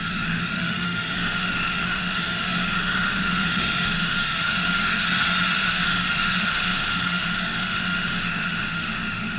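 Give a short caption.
Scion tC driving steadily along a street: a constant drone of engine and road noise, heard from a camera mounted on the hood.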